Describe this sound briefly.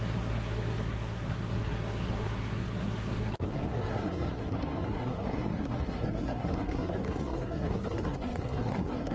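Radial-engine biplane in flight: the engine and propeller drone steadily at an even pitch.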